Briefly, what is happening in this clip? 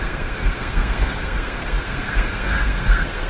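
Wind buffeting the microphone in low gusts.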